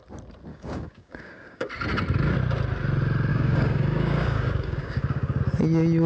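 A motorcycle's single-cylinder engine starts about one and a half seconds in after a few knocks of handling, then runs loud and steady as the bike pulls away. A steady pitched tone, like a horn, sounds over it near the end.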